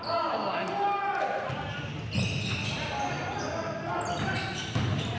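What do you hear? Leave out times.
Basketball bouncing on a wooden gym floor during play, mixed with players' voices, all echoing in a large gym.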